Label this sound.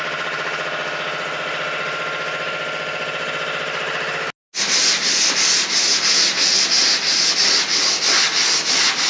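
sandpaper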